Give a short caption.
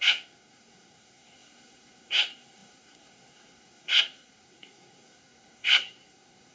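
Sugar glider barking.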